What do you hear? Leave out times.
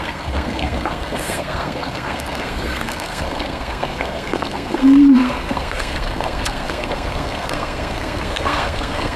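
A stream running steadily, with about half a dozen short low hums of a voice and faint small clicks from roasted bird being torn and chewed.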